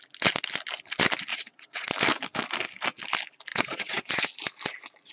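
Baseball card pack wrapper crinkling and tearing as it is ripped open by hand and the cards are slid out: a close run of loud, irregular crackles.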